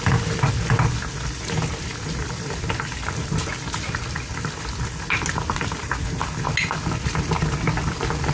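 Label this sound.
frying pan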